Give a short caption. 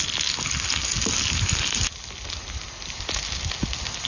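Potato slices and corn sizzling on a hot flat stone slab.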